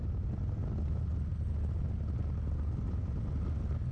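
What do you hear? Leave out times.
Single-seat turbine-powered experimental helicopter of Eagle R&D design in steady flight, heard from inside the cockpit: a constant low rotor beat with a thin steady whine above it.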